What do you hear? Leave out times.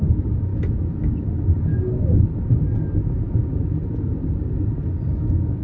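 Sleeper train running along the line: a steady low rumble of wheels on rails, with a faint steady high hum over it.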